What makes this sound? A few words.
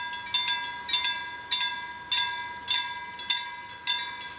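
crossing bell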